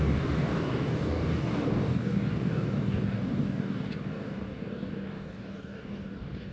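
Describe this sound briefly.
A diesel regional train approaching and passing close by.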